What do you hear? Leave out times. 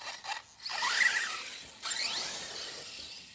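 Brushless electric motors of Arrma Kraton 6S and Outcast 6S RC cars whining, rising and falling in pitch as the cars accelerate and slow.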